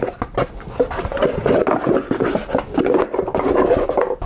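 Cardboard boxes and packaged phone cases being handled on a table: rustling and scraping with irregular light taps and knocks.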